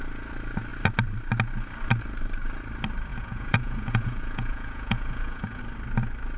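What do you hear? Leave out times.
KTM off-road motorcycle engine running steadily as it rides over rough, stony ground, heard from on the bike, with many short knocks and rattles from the bumps.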